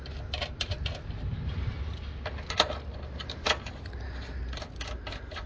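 Brass caps being threaded back onto a mini split's refrigerant service valves by hand, giving a string of small, irregular metal clicks and ticks, sharpest about halfway through, over a low, steady rumble.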